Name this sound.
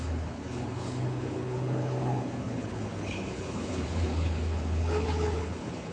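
engine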